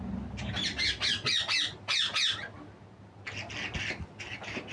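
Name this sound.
budgie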